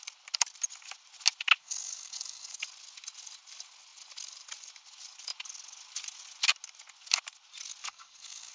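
A strip of abrasive cloth pulled back and forth around a bent metal latch bar clamped in a vice, cleaning it up: a faint scratchy rubbing with scattered clicks, steadier from about one and a half seconds in.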